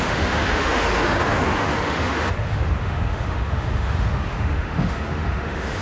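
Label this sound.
wind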